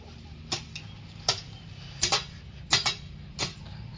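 A garden hoe chopping into the soil in a steady rhythm, one sharp strike about every three-quarters of a second, some of them as a quick double hit, as weeds are hoed out.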